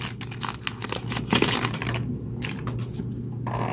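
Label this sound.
foil wrapper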